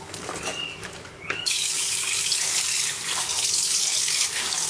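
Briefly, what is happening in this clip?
Boiled cabbage and carrots sliding from an aluminium pan into a plastic colander in a steel sink, with light clatter.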